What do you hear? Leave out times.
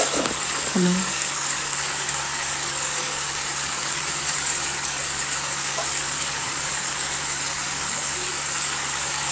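Chopped onions and diced potatoes frying in oil in a pan, sizzling steadily. A steel slotted spoon stirs and clinks against the pan now and then.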